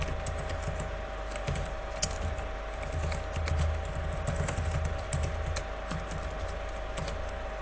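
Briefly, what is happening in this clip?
Typing on a computer keyboard.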